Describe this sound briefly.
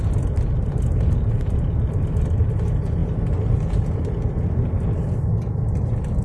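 A car driving, heard from inside the cabin: a steady low rumble of engine and road noise with a few faint rattles and clicks.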